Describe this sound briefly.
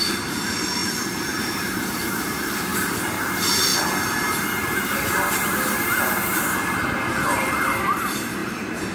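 Trenitalia double-deck electric train running slowly past the platform, with steady rumble and rail noise.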